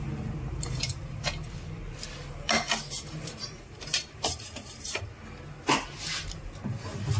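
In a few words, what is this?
dishes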